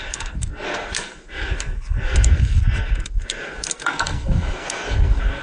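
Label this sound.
breathing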